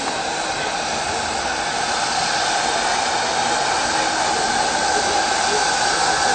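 Steady loud hiss of steam escaping from the top of a small steam tank locomotive's boiler, growing a little louder.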